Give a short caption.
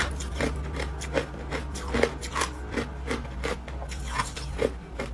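Hard frozen crushed ice being bitten and chewed.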